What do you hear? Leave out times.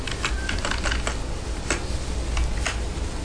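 Computer keyboard typing.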